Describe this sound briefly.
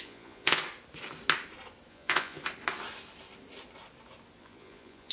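Steel screwdriver bits clicking and clattering in a scatter of separate sharp ticks as they are picked up off a table and fitted into the hollow stem of a multi-bit screwdriver.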